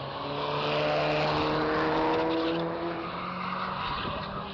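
A race car accelerating past on a circuit. Its engine note rises steadily in pitch for about three seconds and is loudest in the middle, then drops back to a lower, steadier engine sound.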